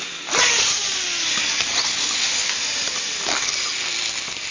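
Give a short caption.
Spring-wound pull-back motors in small toy trains, launched one after another.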